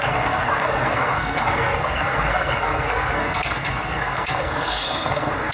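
Hands handling the plastic underside of an HP 8460p laptop: a few light clicks and taps from about three and a half seconds in, with a brief rub near five seconds, over a steady faint background hiss.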